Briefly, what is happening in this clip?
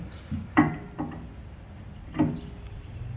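Four short metallic clanks and knocks.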